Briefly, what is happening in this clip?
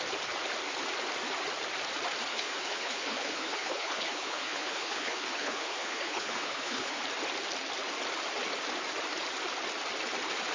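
Steady rushing of running water, like a stream: an even, unbroken hiss.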